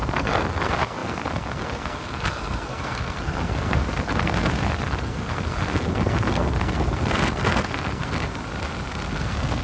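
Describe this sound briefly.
Heavy storm-driven surf breaking and washing up the beach in swelling surges, with strong wind buffeting the microphone in a constant low rumble.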